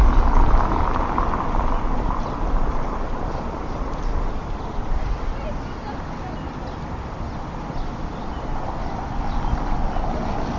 redstart at the entrance to the park